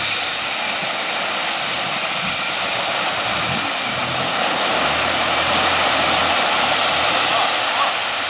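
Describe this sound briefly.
Nissan Patrol 4WD engine revving, with a wheel spinning and churning through deep mud and water.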